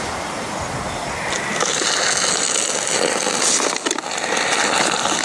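Camping gear rustling, with scattered small clicks and knocks, as it is handled and packed. The rustling gets busier about two seconds in.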